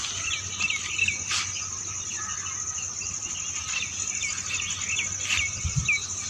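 A steady high-pitched insect chorus, with many short repeated chirps over it and a few soft low thumps.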